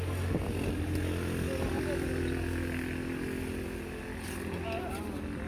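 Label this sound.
vehicle engine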